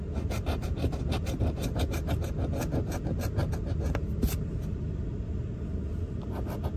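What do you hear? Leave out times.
A coin scratching the coating off a lottery scratch-off ticket in rapid short strokes, over a steady low rumble.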